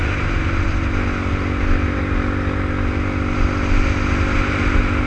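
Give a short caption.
Honda CRF50's small single-cylinder four-stroke engine pulling the bike along under way.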